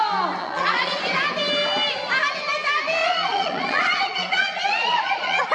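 A group of children shouting and squealing at play, their high voices overlapping, with one long shriek falling in pitch at the start.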